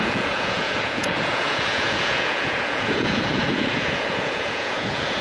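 Boeing 777-300ER's GE90 turbofan engines running steadily as the airliner rolls along the runway, with a few irregular low thumps in the background.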